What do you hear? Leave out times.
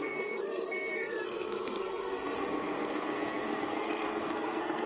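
1/14-scale RC Volvo A40G articulated dump truck reversing.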